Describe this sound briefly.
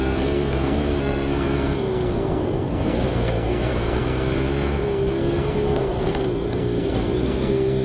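Kawasaki KLX110's small four-stroke single-cylinder engine running hard under a rider.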